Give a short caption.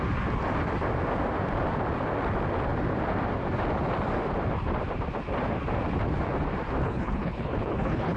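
Loud, steady wind noise buffeting the microphone as an electric scooter is ridden at road speed.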